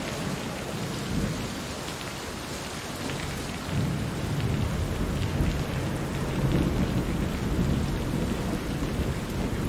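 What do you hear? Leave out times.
A thunderstorm: steady heavy rain with thunder rolling underneath.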